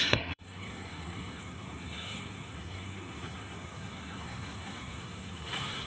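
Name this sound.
traffic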